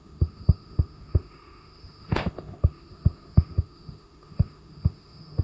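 Stylus writing on a tablet screen: a string of soft, dull taps at an uneven pace, about two or three a second, with one sharper tap about two seconds in, over a faint steady high whine.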